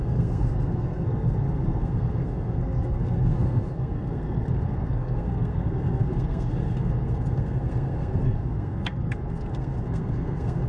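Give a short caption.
Steady low rumble of a car driving at speed, engine and road noise heard from inside the cabin.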